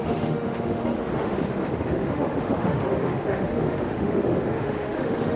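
Steady wind buffeting the microphone over the wash of shallow surf running up the beach.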